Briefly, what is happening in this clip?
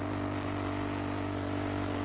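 Sport ATV engine running at steady high revs.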